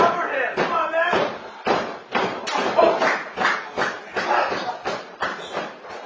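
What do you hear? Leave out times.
Wrestlers' feet and bodies hitting a wrestling ring's canvas-covered floor.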